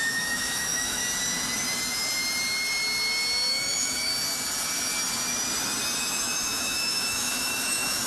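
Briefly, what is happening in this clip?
F-16 jet turbofan engine running on a test stand: a steady loud rushing noise with a high whine.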